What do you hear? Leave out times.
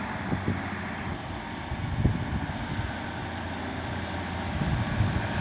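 First Great Western Class 150 Sprinter diesel multiple unit approaching along the platform, getting steadily louder as it draws alongside.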